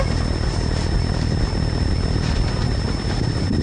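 Low room noise in a lecture hall during a pause in the Q&A, with a faint, steady high-pitched whine throughout. There is a brief held tone at the very start and a few soft knocks near the end.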